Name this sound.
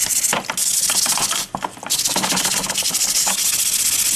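scrub brush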